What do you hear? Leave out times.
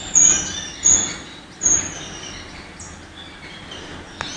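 Gouldian finches calling.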